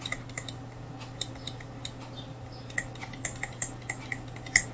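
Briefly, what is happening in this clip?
Stylus tapping and clicking on a tablet screen during handwriting.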